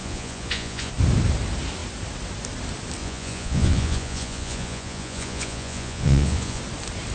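Slow, heavy breathing close to the microphone: a low puff of air about every two and a half seconds over a steady hiss, with a few faint clicks.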